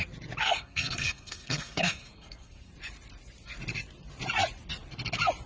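Macaque giving several short whimpering cries, each dropping in pitch, the loudest about one and a half seconds in.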